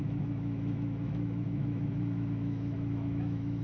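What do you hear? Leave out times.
Skoda Fabia RS Rally2's turbocharged four-cylinder engine idling steadily.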